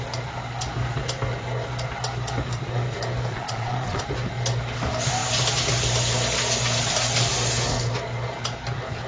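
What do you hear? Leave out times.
KitchenAid tilt-head stand mixer running, its beater working a stiff sausage, cheese and baking-mix dough in a glass bowl: a steady motor hum with regular light ticking.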